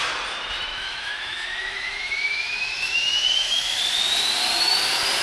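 450-size RC helicopter's electric motor and main rotor spooling up on the ground, a whine that climbs steadily in pitch.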